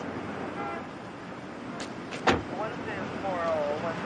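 A car door shuts once with a sharp clunk about halfway through, over the steady noise of a car and roadside. Short falling pitched tones sound near the end.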